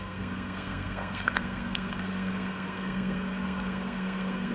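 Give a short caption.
Metal spoon clinking and scraping against a metal pot while thick cream soup is spooned out into a plate.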